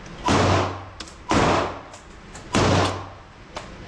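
Three pistol shots, about a second apart, each a sharp crack that rings out briefly, with a few lighter ticks in between.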